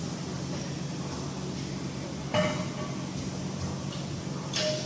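Two sharp metallic clanks about two seconds apart, each with a short ring: barbell weight plates being handled at a plate rack. A steady gym hum runs underneath.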